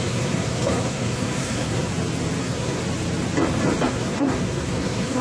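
Sliced carrots, onion and garlic sizzling steadily in hot oil in a stainless steel skillet over high heat, sautéing, with a few brief clicks in the second half.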